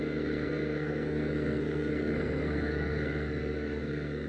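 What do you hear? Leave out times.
Miniplane paramotor's two-stroke engine running steadily in flight.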